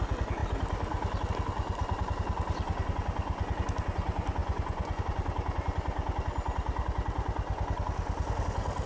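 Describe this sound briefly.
Royal Enfield Himalayan's single-cylinder engine running with an even, steady beat.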